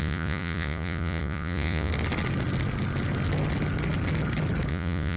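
Snowmobile engine running steadily at trail speed, heard from the rider's own machine, with wind buffeting the microphone.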